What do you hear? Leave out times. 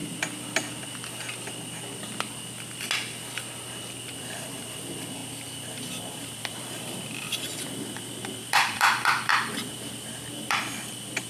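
Hard plastic parts of a Garmin Striker 4 transducer mounting bracket clicking and knocking as they are handled and fitted together by hand. The clicks are irregular and come in several flurries.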